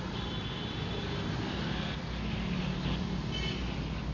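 Steady low rumble of a wheeled excavator's diesel engine running, mixed with street noise, with a few faint thin high-pitched squeals.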